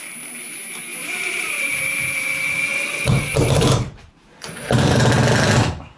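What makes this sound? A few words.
power tool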